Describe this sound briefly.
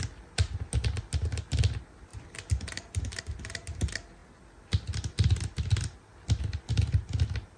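Typing on a FEKKER F84T mechanical keyboard, damped with foam and compound, fitted with Ajazz Banana tactile switches: quick runs of keystrokes in bursts with short gaps.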